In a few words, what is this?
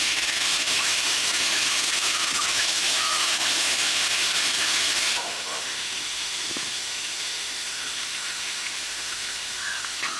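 deep frying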